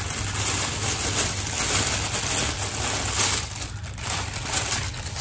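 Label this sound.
packaging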